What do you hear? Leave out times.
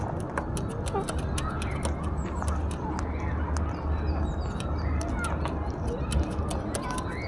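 Alexandrine parakeet at a seed feeder: a rapid scatter of small sharp clicks and taps from its beak working the seed, with faint short squawks and chirps over a low steady hum.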